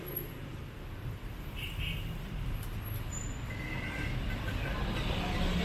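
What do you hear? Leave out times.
Street traffic: cars, taxis and motorbikes passing close by with their engines running.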